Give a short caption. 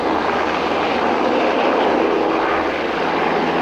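Bell 407 helicopter, its turboshaft engine and rotor at power during takeoff and departure.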